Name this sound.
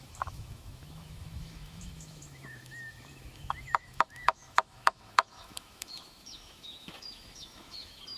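hammer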